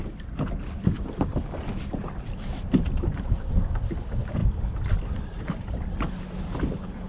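Small waves lapping and slapping against the hull of a bass boat, with wind buffeting the microphone and scattered small knocks.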